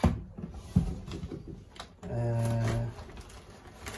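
Crinkling and crackling of a foil insulating box liner and plastic food packs being rummaged through, with a few sharper crackles. A little after two seconds in, a steady low hum lasts under a second.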